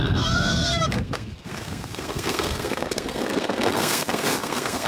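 A farm animal gives one pitched call about a second long near the start. Then comes a steady rushing hiss of feed being poured from a bag into a drum.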